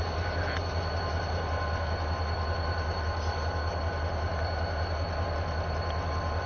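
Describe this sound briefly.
Canadian Pacific EMD SD40-2 diesel locomotive, with its 16-cylinder EMD 645 engine, rolling slowly toward the listener with a steady low engine rumble.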